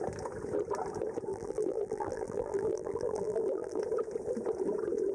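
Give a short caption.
Steady, muffled rush of water noise heard by a camera underwater, strongest in the low-middle range.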